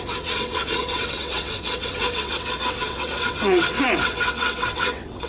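A hand brushing dried salt crystals off a rusted, ribbed tin can, in rapid, even, scratchy strokes of palm on metal, with a short pause just after five seconds. It is the step after the salt-and-peroxide rusting treatment has worked, when the salt crust is cleared away.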